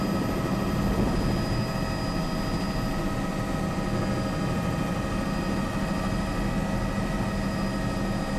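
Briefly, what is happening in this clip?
Helicopter engine and rotor heard from inside the cabin as it lifts off and climbs: a loud, steady drone with several steady whining tones over it, which shift slightly in pitch early in the climb.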